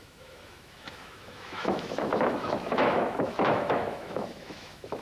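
Thuds and scuffling of bodies on a wrestling-ring canvas as two fighters grapple and scramble. The sound is loudest and busiest for a couple of seconds in the middle, with scattered knocks around it.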